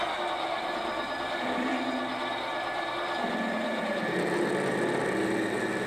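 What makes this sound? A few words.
lathe drilling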